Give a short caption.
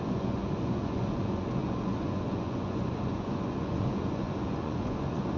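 Steady rumble of tyre and engine noise heard inside a car's cabin while it drives along a highway.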